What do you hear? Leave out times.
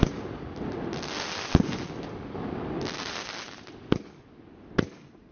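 Fireworks going off: a string of sharp bangs.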